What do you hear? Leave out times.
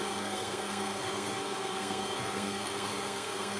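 Warco 5-inch portable metal-cutting bandsaw running at its lowest speed, its blade sawing through a 40 mm mild steel bar: a steady motor hum under the rasp of the blade in the cut.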